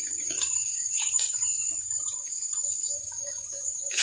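Insects trilling steadily at a high pitch, with faint scattered clicks and a short rustle near the end.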